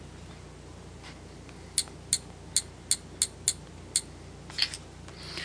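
Seven short, sharp clicks, about three a second, from key presses on the FileMate Clear T720 tablet's on-screen keyboard as the word 'Netflix' is typed, then a quick double click a little later and a brief soft hiss near the end.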